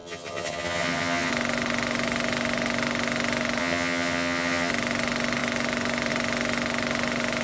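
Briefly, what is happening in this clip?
Film projector running.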